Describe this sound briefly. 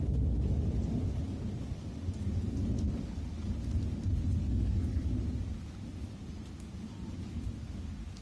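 Thunderstorm.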